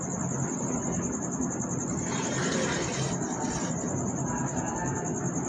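Steady high-pitched insect trill over low background noise, with a brief rustle about two seconds in.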